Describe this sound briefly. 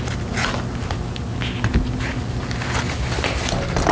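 Tissue paper rustling and crinkling in several short bursts as it is pulled off and crumpled away from leather apron straps.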